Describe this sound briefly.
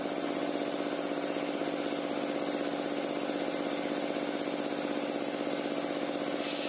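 Sawmill's large circular saw running steadily under power, with a steady hum.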